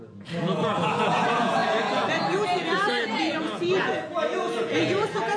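Several people talking at once, their voices overlapping in a crowded room; the talk swells about half a second in and stays busy.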